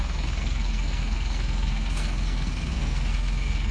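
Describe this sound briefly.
Scania N230UB bus heard from inside the saloon: engine and cooling fan running loud.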